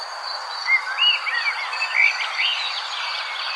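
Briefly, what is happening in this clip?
Birds chirping and singing in quick, varied calls over a steady high insect trill.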